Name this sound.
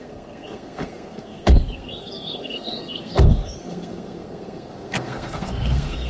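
car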